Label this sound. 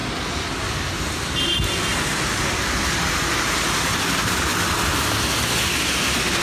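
wet road traffic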